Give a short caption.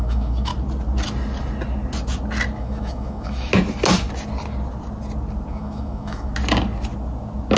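Handling noises of molded leather pieces and plastic molds on a cutting mat.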